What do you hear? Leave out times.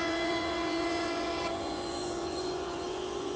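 Table-mounted router spinning a 1-inch core box bit and cutting a shallow cove in a dense cocobolo board: a steady high motor whine with the hiss of the cut.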